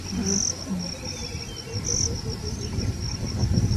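Crickets chirring in a steady high-pitched band that swells louder about every second and a half, over a low background rumble.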